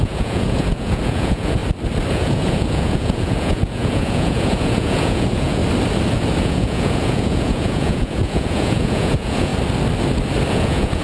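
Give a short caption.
Wind rushing over the microphone of a motorcycle riding at speed, a loud, steady rush that covers the engine.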